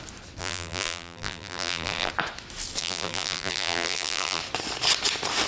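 Canadian polymer banknotes being counted and handled, crinkling and rustling with many small snaps. The crackle gets busier about halfway through.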